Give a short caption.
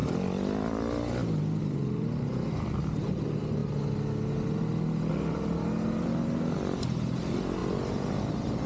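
Yamaha Ténéré 700's parallel-twin engine heard from on board, revving up and down as the throttle is worked on a dirt trail, its pitch rising and falling several times.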